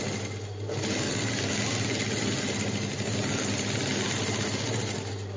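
Sewing machine stitching steadily through folded layers of leather fabric under a non-stick plastic presser foot, from about a second in until near the end, over a steady low hum.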